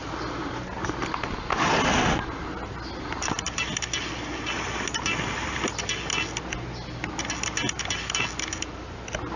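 Bursts of light, quick metallic clicking and jingling, high in pitch, coming in two or three spells, with a short rush of noise about one and a half seconds in.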